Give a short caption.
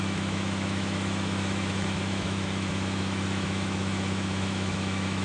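Turbocharged BMW M20 straight-six in an E30 race car running under tuning on a dyno.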